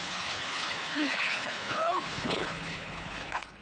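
Steady outdoor background noise with wind on the microphone, then a few sharp clicks of a car door near the end, after which the outside noise drops away.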